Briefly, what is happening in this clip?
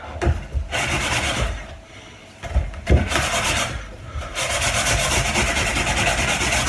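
Sanding the wood of an old dining table.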